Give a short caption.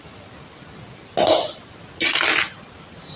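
A spoon scraping cardamom powder off a plate and tipping it into a plastic jar.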